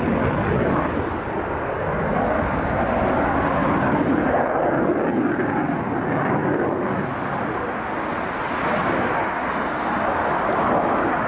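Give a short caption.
Dassault Mirage 2000 fighter's single SNECMA M53 turbofan engine running at display power, a loud jet noise that swells and sweeps up and down as the jet manoeuvres overhead.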